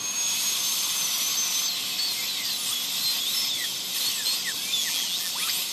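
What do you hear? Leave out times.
Dental drill spinning up with a quickly rising whine that settles into a steady high whine, over a hiss and scattered short chirps, as it cuts into the molar's dentin to open the access cavity.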